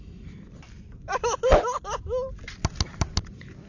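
A man's voice briefly over a low steady rumble, then four sharp clicks in quick succession, about five a second.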